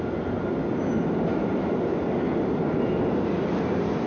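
Subway train running on the tracks: a loud, steady rumble of the cars and wheels on the rails.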